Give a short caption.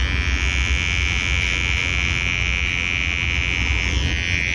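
Barber's scissors snipping rapidly over a comb through the hair, over a steady low rumble.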